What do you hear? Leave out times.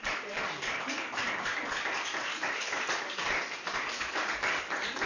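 A small audience applauding.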